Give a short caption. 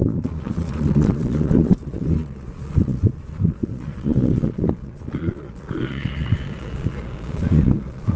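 Indistinct voices over a low, uneven rumbling noise, with scattered small knocks.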